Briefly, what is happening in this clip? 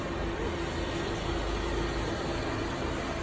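Loud, steady engine noise with a constant humming tone in a racing team's pit garage.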